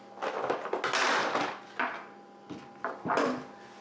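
Handling noise: a run of rustles, knocks and clunks as a magazine is taken from its box and the Hatsan Blitz air rifle is picked up off a wooden table. The longest, loudest rustle comes about a second in.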